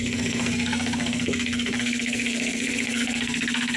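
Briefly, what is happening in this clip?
A motor boat's engine running steadily with a constant low drone, under heavy wind and sea noise from rough water.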